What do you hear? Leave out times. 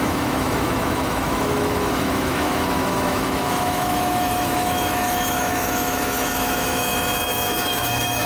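Woodmaster 4-axis CNC copy shaper running, its cutter spindles and sanding heads machining a curved wooden workpiece: a steady machine and wood-cutting noise.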